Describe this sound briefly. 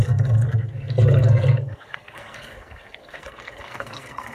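Water poured from a plastic watering can into a plastic pressure-sprayer tank.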